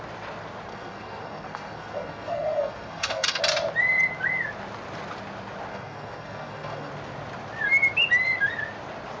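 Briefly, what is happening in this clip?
A four-month-old white-crowned shama singing in short bursts of rising and falling whistled notes, mixed with sharp, rapid clicking notes.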